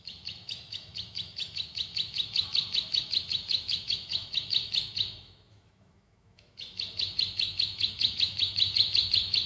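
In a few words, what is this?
prinia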